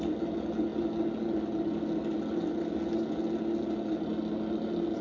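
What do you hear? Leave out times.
Sound kit on an Axial SCX10 RC crawler playing a simulated truck engine idling steadily through its small speaker.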